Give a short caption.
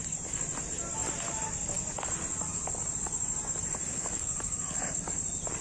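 Steady high-pitched chirring of insects, with the soft irregular footsteps of someone walking on a paved road and a few faint short chirps.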